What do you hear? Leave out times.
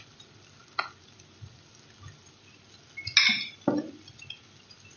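Chicken strips and vegetables sizzling in a frying pan.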